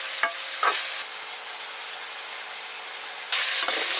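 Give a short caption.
Food sizzling as it fries in a pan, stirred with a spoon that scrapes and knocks against the pan.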